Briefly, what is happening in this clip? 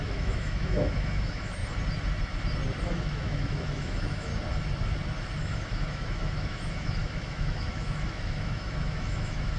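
A 3D printer running a print: a steady low hum with the even whine of the blower fan on the print head, and faint shifting motor tones as the head and bed move.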